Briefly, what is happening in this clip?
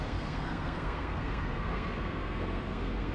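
Motorbike riding along at a steady speed: the engine's low, even hum under a constant rush of wind and road noise on the microphone.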